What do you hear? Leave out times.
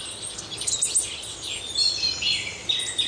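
Small woodland songbirds chirping and singing in dense, overlapping calls.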